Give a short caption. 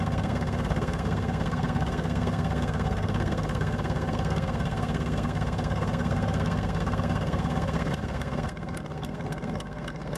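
A Super 8 film projector running, a steady mechanical whir with a fine rapid clatter.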